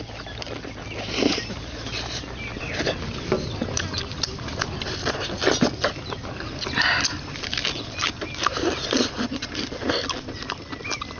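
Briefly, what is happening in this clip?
Close-up eating sounds: irregular chewing and smacking with sharp clicks and crackles.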